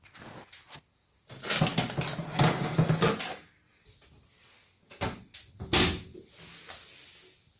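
Rustling and scraping for about two seconds as a baking tray goes into an oven, then a knock and the oven door shutting with a bang about six seconds in.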